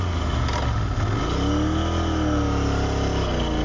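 Royal Enfield 650's parallel-twin engine pulling away from a standstill. Its note rises about one and a half seconds in as the bike accelerates, dips briefly near the end and climbs again, over wind and road noise.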